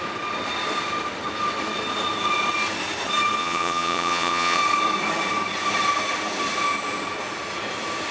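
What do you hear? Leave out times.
Freight train of covered hopper cars rolling slowly around a tight curve, its wheels giving a steady high-pitched flange squeal over the rolling noise of the cars.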